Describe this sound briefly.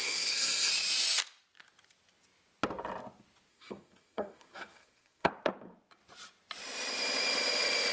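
Cordless drill with a Forstner bit boring through a wooden board.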